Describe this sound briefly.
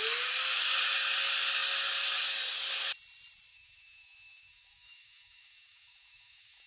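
Angle grinder starting up with a quickly rising whine and grinding the lip of a sheet-steel repair patch held in a vise.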